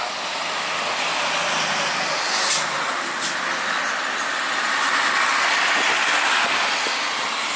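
Airbus A320 jet engines running as the airliner taxis past and away, a steady jet rush that swells about five and a half to six and a half seconds in, then eases.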